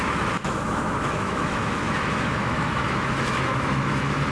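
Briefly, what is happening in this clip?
Boeing 777-300ER's GE90 turbofan engines on final approach.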